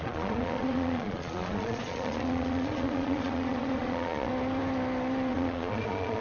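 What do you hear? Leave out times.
Rally car engine heard from inside the cabin at full throttle, its pitch climbing through the revs and dropping sharply again and again at gear changes and lifts, with a few short bursts of noise along the way.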